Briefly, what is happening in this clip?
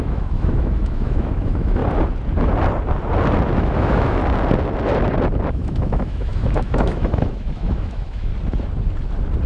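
Wind buffeting the camera microphone at riding speed, over a mountain bike's tyres rolling on loose, freshly cut dirt and the bike rattling over bumps in many short knocks.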